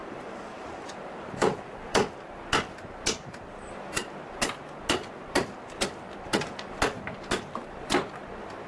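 A hatchet being driven down through a trembling aspen billet by repeated blows on its back: about a dozen sharp knocks, roughly two a second, starting about one and a half seconds in, the first few loudest.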